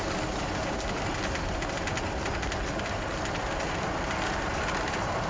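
Class A motorhome driving at highway speed, heard from inside the cab: a loud, steady rumble of engine and road noise.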